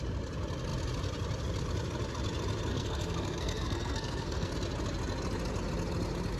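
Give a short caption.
Class 50 diesel-electric locomotive 50008.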